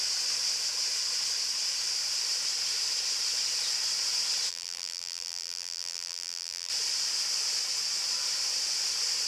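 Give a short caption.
Steady, unbroken rush of flowing water, with a constant high-pitched hiss.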